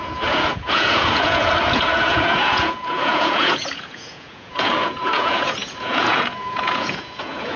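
A 6x6 RC crawler truck (YIKONG Land Rover Defender D110 pickup) drops off a rock and drives into a shallow stream, its wheels splashing and churning the water. The splashing comes in bursts, loudest from about a half to three and a half seconds in, then shorter splashes through the rest, with a faint steady whine underneath.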